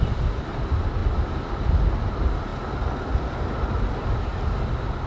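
Street traffic passing, with a low rumble of wind buffeting the microphone.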